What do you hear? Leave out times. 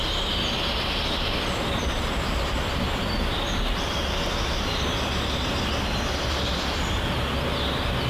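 Outdoor woodland ambience: a steady background hiss over a low rumble, with faint high chirps from birds or insects coming and going.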